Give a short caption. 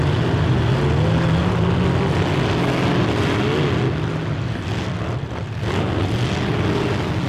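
Several full-size demolition derby cars' engines running and revving loudly, their pitch rising and falling as they accelerate and back up in the dirt arena. A few sudden crashes of metal hitting metal stand out as the cars ram each other.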